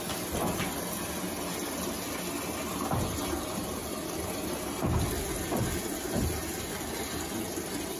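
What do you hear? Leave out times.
Water running steadily from a hose into a plastic bucket, with a few short knocks scattered through it as goats push at the bucket to drink.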